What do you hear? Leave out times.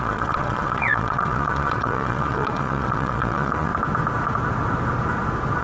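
Nine-day-old Maltese puppy making tiny squeaks among a run of small irregular clicks.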